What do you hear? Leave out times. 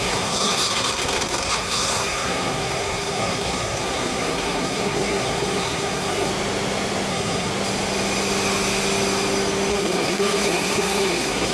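Freedom Machine Tool Patriot CNC router running: a steady machine hum throughout.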